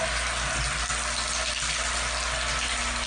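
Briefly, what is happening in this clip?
Water running steadily into a bathroom sink and splashing over its edge onto a tiled floor.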